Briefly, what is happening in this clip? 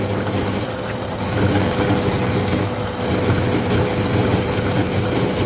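Small metal lathe running while a twist drill fed from the tailstock drills a pilot hole into a steel workpiece: a steady low motor hum with a fainter steady whine above it.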